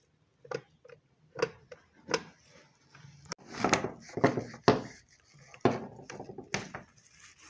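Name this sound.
cloth wiping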